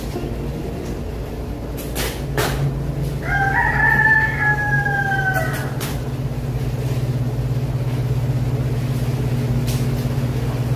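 A rooster crows once, a single call of about two seconds that falls slightly in pitch at the end, over a steady low hum. A few sharp clicks come from a plastic tablet case being handled.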